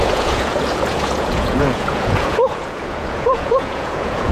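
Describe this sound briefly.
Stream water running steadily over rocks.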